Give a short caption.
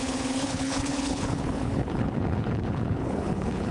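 DJI Phantom 2 quadcopter's electric motors and propellers whining as a steady pitched hum, with wind rushing on the microphone.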